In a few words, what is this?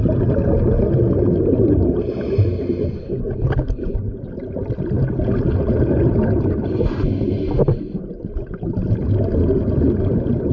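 scuba breathing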